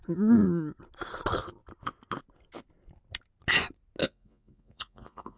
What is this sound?
weird blood drinking
A strange combination of slurps, sips, loud drinking, and burping that I used in an episode of a comedy podcast where a vampire drank a bunch of blood.
burp, burping, drink, drinking, sip, sipping, slurping, straw, vampire